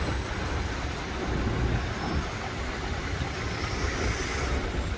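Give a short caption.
Busy city road traffic: a steady rumble of many cars and buses on a congested multi-lane road.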